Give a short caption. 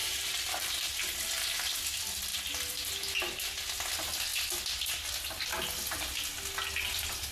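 Rolled tortilla tacos frying in hot oil in a skillet.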